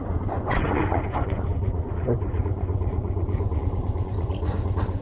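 Motorcycle engine idling steadily with a low, even hum.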